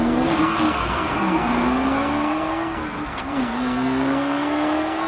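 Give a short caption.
Race car engine accelerating hard through the gears.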